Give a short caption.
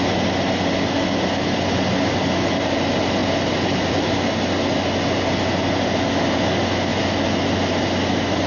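Cabin noise of a Cessna 208 Caravan climbing out after takeoff. Its single PT6A turboprop engine and propeller make a loud, steady drone: a deep propeller hum under a constant high turbine whine, with no change in pitch or level.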